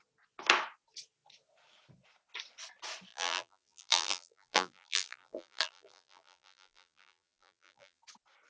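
Flat paintbrush scratching across a wooden tray in a series of short brush strokes, louder in the first half and then lighter and quicker, a few a second.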